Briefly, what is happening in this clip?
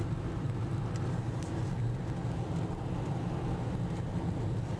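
Steady road and engine noise heard inside a car moving at motorway speed: a constant low rumble with tyre noise.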